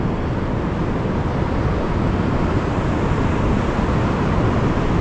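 Steady rush of surf and wind on an open beach, with some wind noise on the microphone.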